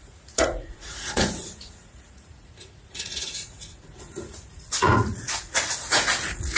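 Scattered knocks, scuffs and rustles of handling and movement close to the microphone. There is a sharp knock about half a second in, and the noise grows busier and louder from about four and a half seconds in.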